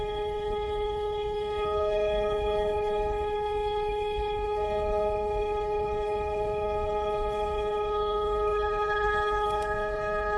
inside the church main hall - the tuning of the organ - part 01
soundmap nrw - social ambiences and topographic field recordings
reinoldi kirche, ostenhellweg, 9 May, ~12:00